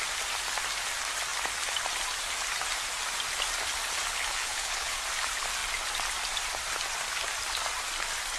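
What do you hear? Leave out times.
Steady rain falling: a dense, even hiss with scattered small drop ticks through it.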